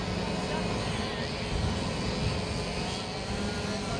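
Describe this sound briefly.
Steady engine noise of fire-scene vehicles under indistinct background voices.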